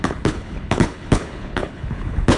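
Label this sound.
fireworks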